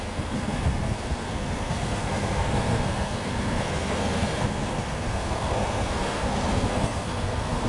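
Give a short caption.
Running noise of an Electroputere 060-EA electric locomotive under way: a steady low rumble with irregular knocks and rattles from the body and running gear.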